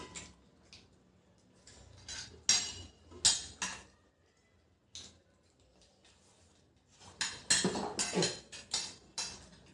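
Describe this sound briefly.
Metal forks and spoons clinking and scraping against plates in quick, irregular strikes.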